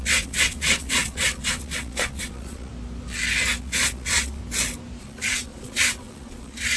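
Magnetic safety razor on its scalloped side scraping through stubble. It starts with quick short strokes, about four a second, then makes a few longer, more spaced strokes. Faint.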